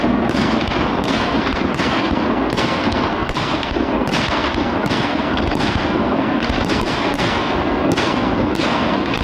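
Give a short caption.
Fireworks display: aerial shells bursting one after another in a fast, dense barrage of bangs.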